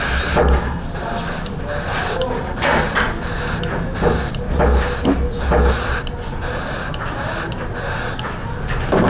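Gravity-feed airbrush spraying paint in a series of short hissing bursts as the trigger is pressed and released, stopping about eight seconds in. A few dull knocks come between the bursts.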